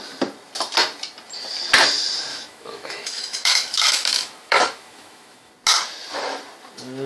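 Plastic clicks and sharp snaps as the plastic case of a small charger power supply is unscrewed, pulled apart and its circuit board handled: one snap about two seconds in, a quick cluster around the middle, another near six seconds.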